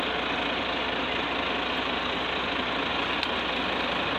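Truck engine idling: a steady, unbroken running noise.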